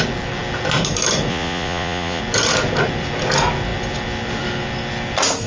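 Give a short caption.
Irregular metallic clicks and clanks of a hand tool working the roll-up door's lift-assist spring and cable hardware.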